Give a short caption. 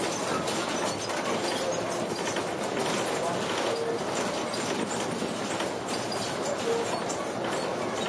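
Cabin noise of a King Long KLQ6116G city bus under way: the engine and road noise run steadily, with many small rattles and clicks from the body and fittings.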